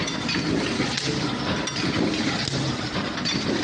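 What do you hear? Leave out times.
Hot nut-forging line machinery running: a continuous mechanical din with frequent light metallic clinks and knocks, over a faint steady tone.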